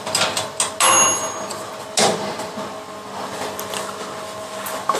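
Ceramic kitchen bowls clinking as they are handled on the counter: two sharp clinks a little over a second apart, the first with a brief high ring, then faint room tone.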